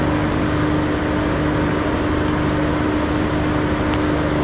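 Steady machine hum with one constant drone note and a fainter lower hum that comes and goes, over an even rush of background noise.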